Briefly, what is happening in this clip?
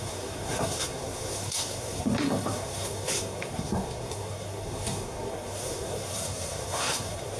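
Metal air-filter housing of a Trabant 601 engine being handled and fitted: scattered knocks and clicks.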